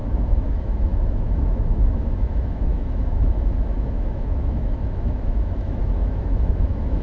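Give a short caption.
Steady low rumble of a Mercury Grand Marquis's V8 engine and tyres on a wet road, heard inside the cabin.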